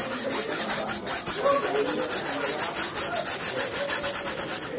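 Sandpaper rubbed by hand back and forth over a primed canvas in quick, even strokes, a dry scratching rasp. The canvas is being sanded after its first coat of white to flatten raised, loose threads before the second coat.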